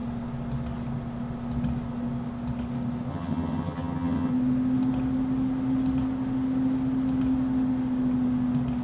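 Computer mouse clicking about once a second, each click a quick double tick of press and release, as objects are picked one after another. A steady low hum runs underneath.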